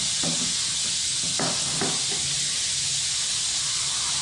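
Silicone spatula mixing boiled carrot pieces in a glass baking dish, giving a few soft taps and scrapes against the glass over a steady hiss. The sound cuts out suddenly near the end.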